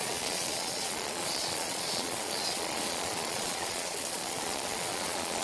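Mountain stream rushing over a rocky bed, a steady wash of water.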